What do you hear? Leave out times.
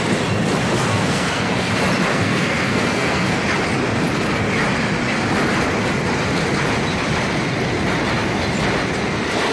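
Empty double-deck car-transporter freight wagons rolling past at close range.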